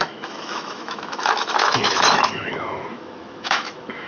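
Metal cutlery and utensils clattering and rattling in a kitchen drawer as a pair of scissors is pulled out, then a single sharp snip near the end as the scissors cut into the plastic film over a frozen-meal tray to vent it.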